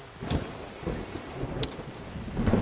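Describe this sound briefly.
Thunder rolling overhead.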